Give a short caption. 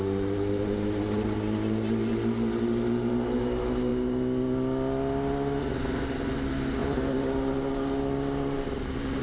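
Kawasaki ZX-10R's inline four-cylinder engine running at low revs in traffic, its pitch slowly falling and rising several times as the throttle is eased on and off, with a steady rush of wind noise.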